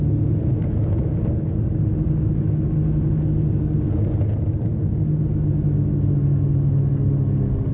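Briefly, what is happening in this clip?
Snowmobile engine running steadily under way.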